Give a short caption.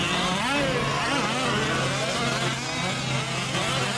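Several 5th-scale gas RC trucks with small two-stroke engines racing together, their pitches rising and falling over and over as they throttle up and back off.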